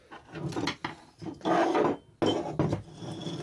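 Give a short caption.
Metal chainsaw engine parts knocking and scraping together as a loose cylinder is handled and set over the piston and crankcase on a workbench, in several short bouts of clatter.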